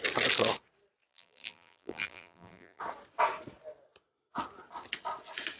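Packing tape being ripped off a cardboard box in a series of short tearing pulls, the loudest in the first second, with the cardboard flaps scraping and rustling between them.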